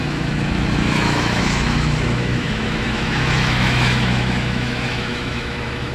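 A motorcycle engine passing by on the road. It grows louder to a peak about three and a half seconds in, then fades.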